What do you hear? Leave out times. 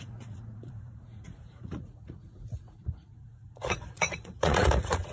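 Metal tools and press adapters clinking and clanking as they are handled and rummaged through at a tool cart, with drawer and door knocks.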